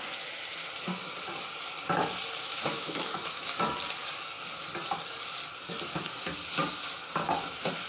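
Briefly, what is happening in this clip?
Chicken pieces sizzling in oil with sautéed onion, garlic and ginger in a stainless steel pot, while a spatula stirs them, scraping and knocking against the pot at irregular intervals.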